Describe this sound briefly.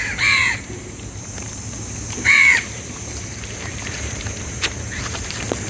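A crow cawing again and again.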